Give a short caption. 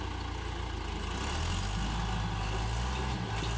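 68-horsepower John Deere diesel tractor engine running under load as it moves through brush, its note rising and falling a few times as the load changes.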